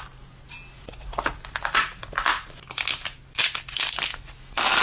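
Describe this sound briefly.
Close-up handling of dry hamster snacks and plastic packaging: small pellets rattling dense and continuous as they are stirred in a plastic tub.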